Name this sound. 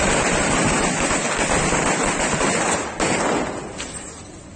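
firecracker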